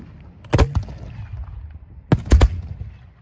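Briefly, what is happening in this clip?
Fireworks display shells firing from mortars.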